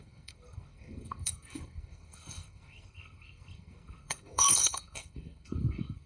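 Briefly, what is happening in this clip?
Steel differential gears and a thrust washer clinking and knocking against each other as they are handled.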